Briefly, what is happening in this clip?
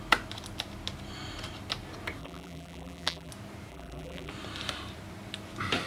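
Small, scattered plastic clicks and taps as fingers work a laptop display cable connector into the socket on the back of a new LED screen panel.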